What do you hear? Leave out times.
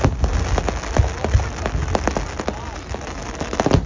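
Aerial fireworks: dense, rapid crackling of sparking shells, like heavy rain, over irregular low booms of shells bursting.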